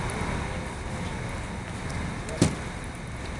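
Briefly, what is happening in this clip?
Steady hum of road traffic.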